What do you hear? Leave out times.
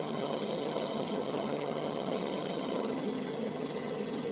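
A benchtop drill press spins a stack of glued wooden discs while a rasp is held against them to true the homemade spindle: a steady rasping scrape over the motor's hum.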